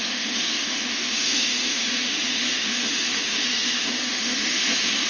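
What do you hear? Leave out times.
Standing steam tank locomotive, Met No. 1, blowing off steam.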